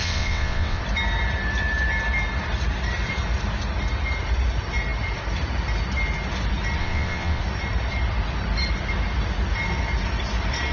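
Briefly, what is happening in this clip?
GE diesel locomotives moving slowly through a rail yard: a steady low engine rumble.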